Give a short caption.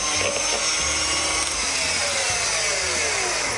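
Electric hand mixer running steadily.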